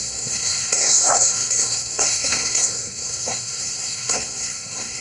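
Onion and ground-spice masala sizzling in hot oil in a kadai, stirred with a spatula that scrapes and knocks against the pan about half a dozen times.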